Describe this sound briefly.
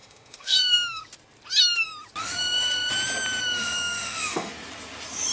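Young kittens meowing.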